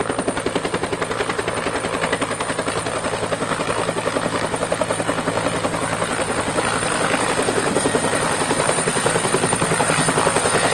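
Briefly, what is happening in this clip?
Helicopter approaching and coming in to hover over a ship's helideck: rapid rotor chop with a steady high turbine whine, growing steadily louder as it closes in.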